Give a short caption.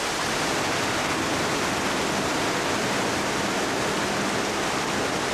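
Steady, even rushing noise of wind and river water.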